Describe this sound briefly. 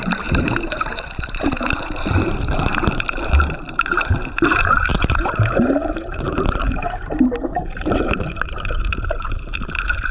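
Muffled underwater gurgling and sloshing of water around a GoPro in its waterproof housing, with a steady low rumble and a faint steady hum running through it.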